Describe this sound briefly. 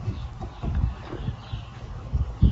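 A puppy scuffling on grass and tugging at a cloth toy.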